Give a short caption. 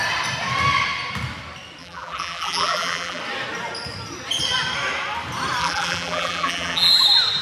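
A basketball bouncing on a hardwood gym floor during play, amid voices calling out, all echoing in the large hall.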